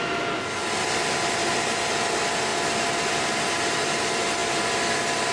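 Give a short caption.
Hardinge GX 600 CNC vertical machining center running with a steady mechanical hum and whine.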